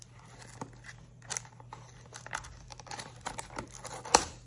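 Cardboard box being opened by hand: the packaging crinkling and tearing, with scattered small clicks and one sharp snap near the end that is the loudest sound.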